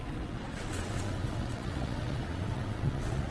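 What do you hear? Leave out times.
Road traffic along the terminal curb.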